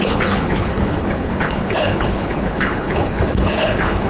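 Silicone spatula stirring a thin cornflour and coconut-water mixture in a non-stick kadai, scraping and lightly clinking against the pan, with a sharper knock about three and a half seconds in.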